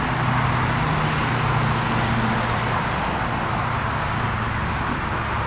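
Steady vehicle and traffic hum, with a low engine-like drone that is strongest for the first few seconds and then fades.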